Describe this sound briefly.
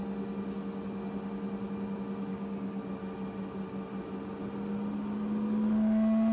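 Bombardier CRJ200's rear-mounted General Electric CF34 turbofan engines heard from the cabin: a steady whine at taxi power.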